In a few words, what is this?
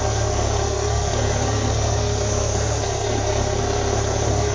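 motorcycle engine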